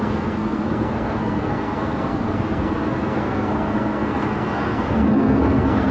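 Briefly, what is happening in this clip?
Motorboat engines running steadily, with two brief louder surges.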